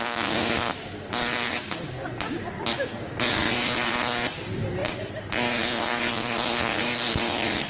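A Tesla coil firing electric arcs onto a banana sitting on its toroid, making a loud, pitched buzz. The coil runs in bursts that switch on and off sharply: several short ones, then a longer run of about two and a half seconds near the end.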